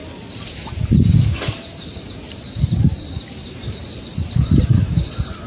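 Steady high-pitched insect buzzing, with low rumbling bumps four times and a single sharp click about one and a half seconds in.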